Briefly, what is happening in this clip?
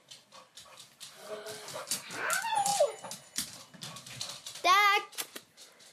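Rustling and knocking of the camera being handled, with a voice gliding down in pitch.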